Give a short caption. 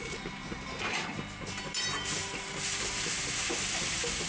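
A wooden spatula stirring and scraping mashed-potato filling in a steel kadai.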